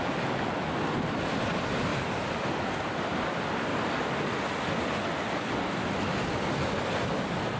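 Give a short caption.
Small surf breaking and washing up a sandy beach: a steady, continuous rush of water with no distinct individual wave crashes.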